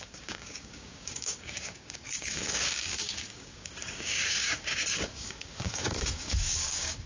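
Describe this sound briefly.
Paper memo-pad sheets handled and riffled by hand: irregular rustling and flicking of the sheets, with soft knocks as the stack is moved.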